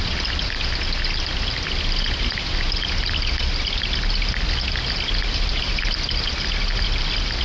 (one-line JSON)
{"title": "Waterway, Ham Wall Nature Reserve", "date": "2011-11-19 18:41:00", "description": "Water, Hydrophone, wetlands, underwater, fish, eel, plants", "latitude": "51.15", "longitude": "-2.77", "altitude": "1", "timezone": "Europe/London"}